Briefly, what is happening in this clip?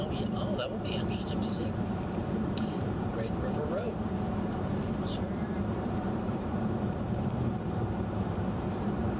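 Steady road and tyre noise inside the cabin of a 2011 VW Tiguan SEL 4Motion cruising at highway speed, a low even drone, with a few faint light ticks.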